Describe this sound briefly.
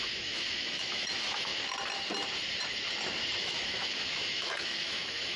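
Irregular metallic clinks and knocks of hand tools and parts being worked in a truck's engine bay, with a steady hiss underneath.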